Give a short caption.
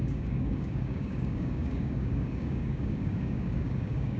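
Airliner cabin noise during the takeoff roll: a steady low rumble of the jet engines at takeoff power and the wheels on the runway.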